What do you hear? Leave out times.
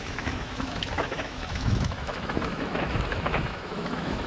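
Wind buffeting the microphone in an uneven low rumble, with scattered short clicks and crunches.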